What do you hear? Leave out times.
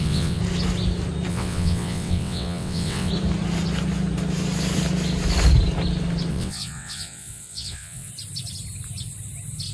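Rustling of camping gear being handled, over a low hum.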